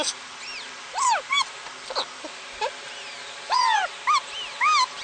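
Newborn kitten mewing: a string of short, high, arching cries, about seven or eight, the longest about four seconds in.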